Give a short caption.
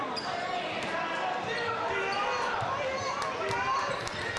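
Crowd chatter from many voices echoing in a large gymnasium, with a basketball being dribbled on the hardwood floor and scattered sharp ticks and squeaks of play.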